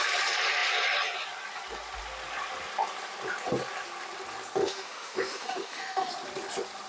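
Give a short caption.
Whole marinated chicken lowered into hot melted butter in an aluminium pot.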